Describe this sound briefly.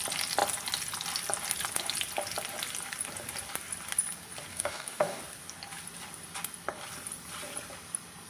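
Tempering sizzling in hot oil in a metal kadai: curry leaves, dried red chilli, dals, cumin and mustard seeds frying loudly as a wooden spatula stirs them.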